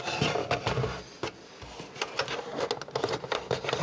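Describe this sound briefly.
Hands handling a plastic Polaroid P600 instant camera.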